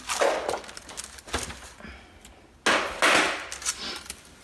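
Paper and glitter cardstock die-cut pieces rustling and sliding as they are handled on a tabletop, in a few short bursts, the loudest about three seconds in.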